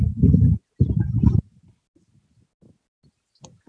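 A woman's voice heard over a video call for about the first second and a half, then dead silence from the call's audio cutting to nothing, broken only by a couple of faint ticks near the end.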